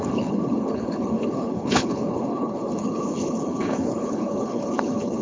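Wheels of a rolling suitcase running over a stone floor amid steady hall noise, with a faint steady tone and a single sharp click about one and a half seconds in. Near the end the sound cuts off abruptly and gives way to the low rumble of car road noise.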